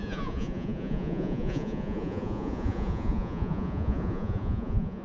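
Street traffic: a car driving along the road, a steady low rumble that swells a little about three and a half seconds in. There is a short high whistle that slides downward near the start.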